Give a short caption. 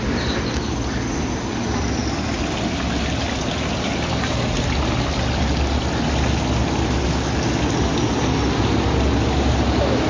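Steady rushing and trickling of running water, as from a garden fountain, over a deep rumble that grows slightly louder.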